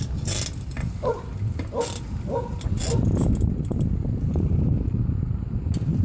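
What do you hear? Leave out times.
Riding a bicycle on pavement: wind rushing over the microphone and tyre noise, with frequent clicks and rattles.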